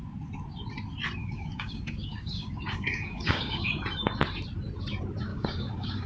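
Small birds chirping in many short, quick calls, over a steady low background rumble.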